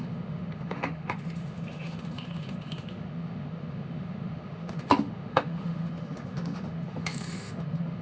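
Liquid poured from a plastic bottle into a small measuring cup, with several light clicks and knocks of bottles and the cup being handled on a table, over a low steady hum. A short hiss comes near the end.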